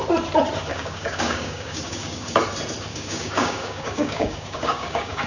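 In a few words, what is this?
dog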